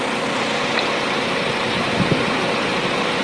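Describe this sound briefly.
Fiat 500 engine idling steadily, a low even hum.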